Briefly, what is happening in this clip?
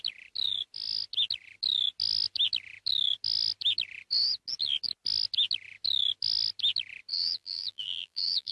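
Eurasian skylark singing: a long, unbroken stream of rapid, high chirps and trills.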